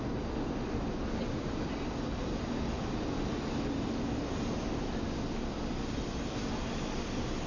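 E2-series Shinkansen bullet train gliding past alongside the platform as it slows into the station: a steady rushing of wheels and air with a low hum, and no horn or clatter.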